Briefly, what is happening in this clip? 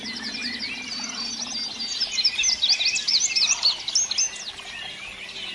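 Several songbirds singing at once in a dense chorus of high chirps and trills.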